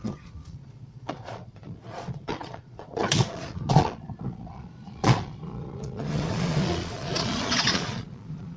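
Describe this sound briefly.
Irregular knocks and a scraping rub as a heavy 29-inch CRT television is handled and shifted on a wooden workbench, over a steady low hum.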